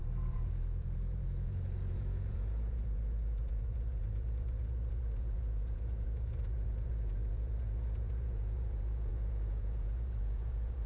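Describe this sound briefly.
Bobcat S100 skid-steer loader's diesel engine running steadily, heard from inside its cab.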